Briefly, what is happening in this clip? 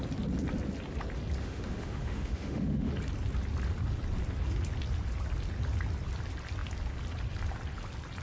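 Steady rain with low rolling thunder.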